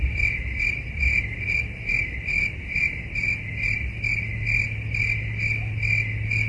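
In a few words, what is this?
insect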